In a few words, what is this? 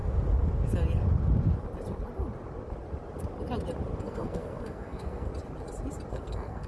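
car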